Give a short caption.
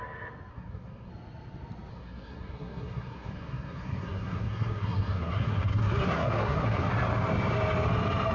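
LA Metro light-rail train approaching and passing close by.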